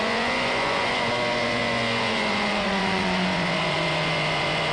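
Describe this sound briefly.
Honda CB600F Hornet's inline-four engine running while the bike is ridden, its pitch rising and falling smoothly several times as the throttle is rolled on and off, with a steady high whine over it.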